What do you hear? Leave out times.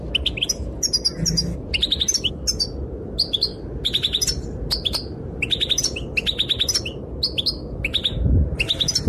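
Female European goldfinch calling: rapid runs of short, high twittering notes, repeated almost without pause.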